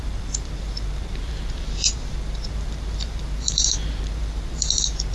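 Sparse computer keyboard clicks from code being typed: a single keystroke about one and a half seconds in, then short quick flurries of keystrokes near four and five seconds.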